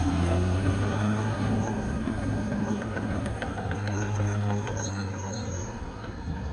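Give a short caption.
Caterpillar D6R XL bulldozer's diesel engine working as the dozer pushes through felled trees and brush.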